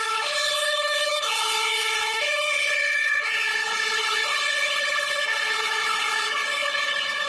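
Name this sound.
siren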